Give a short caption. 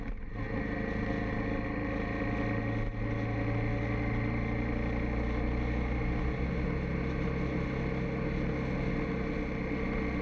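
Motorcycle engine running at a steady cruising speed, heard from the bike itself.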